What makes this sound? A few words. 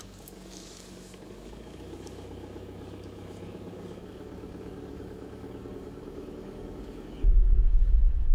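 car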